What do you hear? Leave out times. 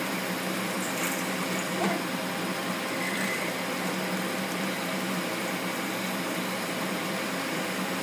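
Hurco BMC 20 CNC machining centre cutting metal, its spindle and tool running under a flood-coolant stream as a steady hum with splashing. A few brief ticks come through the cutting noise.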